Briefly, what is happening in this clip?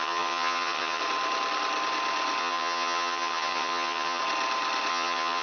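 8mm film projector running: a steady mechanical whir and clatter with a constant whine.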